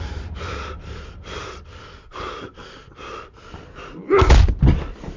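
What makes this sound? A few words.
breathing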